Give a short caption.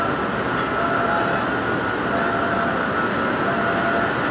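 Steady rumble and hiss of the helicopter destroyer Hyuga's machinery as the ship passes close, with a faint high whine over it.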